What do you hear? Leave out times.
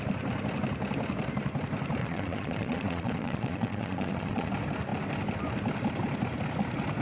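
Indistinct crowd chatter over vintage engines running.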